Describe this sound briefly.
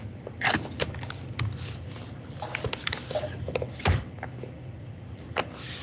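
Scattered, irregular clicks and short clattering knocks over a low steady hum.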